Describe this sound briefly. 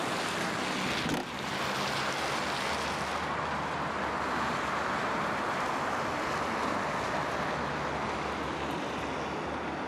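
Steady outdoor traffic noise.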